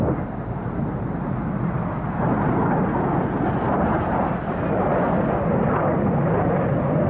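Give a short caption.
Jet engines of an SR-71 Blackbird at takeoff power as it rolls and lifts off.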